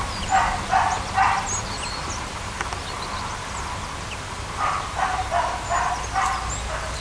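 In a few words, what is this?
dog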